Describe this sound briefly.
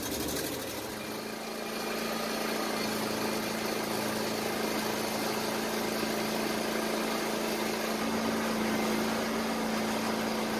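John Deere LA165 lawn tractor engine running just after a choked cold start, its first start of the year.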